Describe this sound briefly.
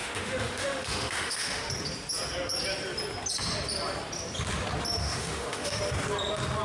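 Basketball game on a hardwood gym floor: the ball being dribbled and bounced, short high sneaker squeaks, and players and spectators calling out indistinctly, all echoing in the hall.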